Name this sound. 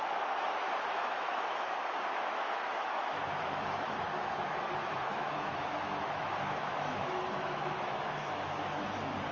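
crowd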